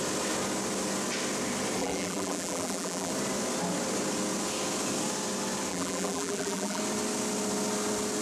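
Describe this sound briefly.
Press brake running as its ram strokes down and back up: a steady machine hum with several held tones.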